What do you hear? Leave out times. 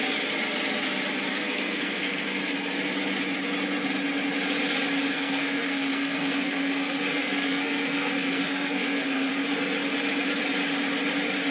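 Forge air blower whirring steadily, blowing air into a charcoal forge fire.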